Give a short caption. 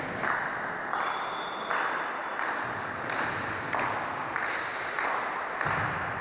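A volleyball being hit or bounced.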